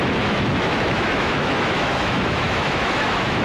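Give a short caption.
Loud, steady wind rush on the microphone from a moving vehicle, mixed with road and engine noise.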